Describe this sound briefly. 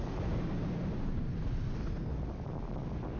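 Wind buffeting the microphone of a 360 camera held out from a paraglider in flight: a loud, steady, low rumble of rushing air.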